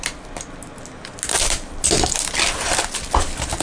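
Clear plastic shrink wrap crinkling and tearing as it is pulled off a sealed cardboard trading-card box, with a few sharp clicks from the box being handled. Quiet at first, it starts about one and a half seconds in.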